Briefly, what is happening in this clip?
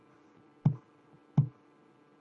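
Four sharp knocks or taps.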